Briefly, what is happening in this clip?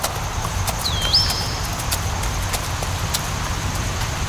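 Horse-barn ambience fading in.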